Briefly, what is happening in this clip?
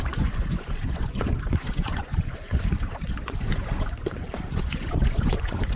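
Wind buffeting the microphone over water splashing and slapping against the hull of a sailing kayak under way, in uneven gusts.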